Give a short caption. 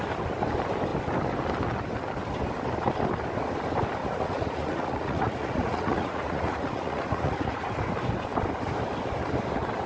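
A PKP Cargo ET22 electric locomotive passes with a long freight train of loaded open wagons: a steady rumble and clatter of wheels on the rails.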